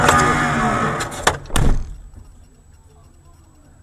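Clattering and wavering pitched sounds, then two loud thumps about one and a half seconds in. After that only a faint hum with a thin high tone.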